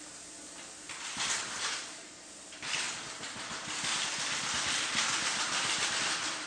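Compressed air hissing from an air tool in a paint shop, in two bursts: a short one about half a second in, then a longer one of about four seconds.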